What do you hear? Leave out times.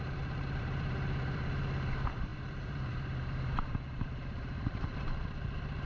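Harley-Davidson Sportster 883's air-cooled V-twin engine running steadily under way, heard from the rider's seat.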